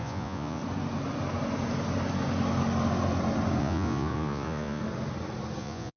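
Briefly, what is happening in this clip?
A motor vehicle's engine running with a low, steady hum.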